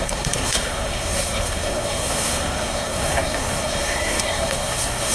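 A faint, steady buzz of flies around a freshly gutted chicken. In the first second a few sharp clicks and one louder snap come as a knife cuts through the legs to take the feet off.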